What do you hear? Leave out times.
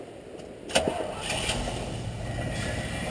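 Jeepster Commando 4x4's engine running at low revs as it crawls slowly over a pile of rocks, with scattered knocks and clicks.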